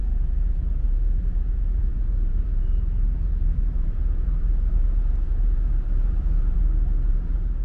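Steady low rumble of a motor vehicle engine running, fading out near the end.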